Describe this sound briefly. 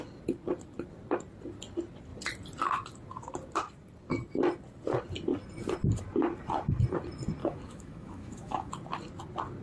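Baked clay being bitten and chewed close to the microphone.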